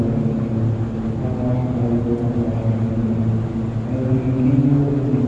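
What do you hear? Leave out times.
A low male voice chanting in long held notes that step slowly up and down in pitch.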